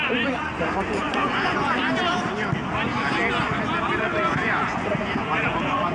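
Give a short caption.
Overlapping shouts and chatter of footballers calling to each other during play, with a couple of sharp knocks.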